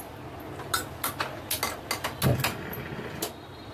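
Metal clinks and knocks of a steel spoon against a pressure cooker pot: about eight sharp clicks over two and a half seconds, with one heavier knock in the middle.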